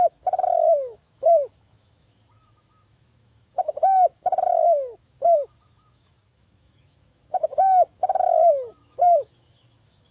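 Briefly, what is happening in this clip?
Spotted dove (tekukur) cooing.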